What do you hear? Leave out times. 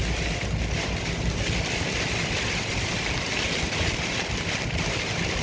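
Semi truck's engine droning steadily with road noise inside the cab, driving through heavy rain, with rain and road spray washing over the cab and windshield.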